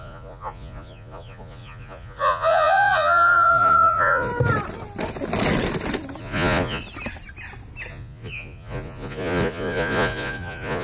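A rooster crows once about two and a half seconds in, a held call of about two seconds that slides down at the end. A few seconds later comes a short burst of wing flapping, with scattered clucks from chickens around the coops.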